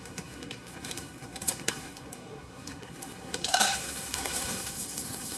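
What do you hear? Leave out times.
Shrimp fried rice frying and sizzling steadily in a nonstick wok.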